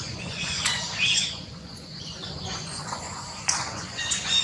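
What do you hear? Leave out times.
Birds chirping in short high calls over steady outdoor background noise.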